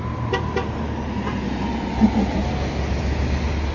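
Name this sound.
bus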